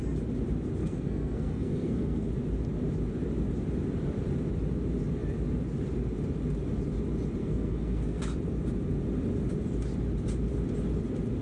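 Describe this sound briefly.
Steady cabin drone of an Airbus A320 in flight, heard from a window seat by the wing: low, even engine and airflow noise as the jet heads in to land.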